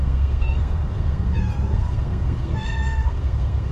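Tuxedo domestic cat meowing at the person, four short meows about a second apart, the third the loudest and the last still sounding near the end, over a steady low rumble.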